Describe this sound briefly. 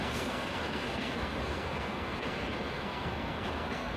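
Passenger coaches rolling past, their wheels clattering over rail joints and points.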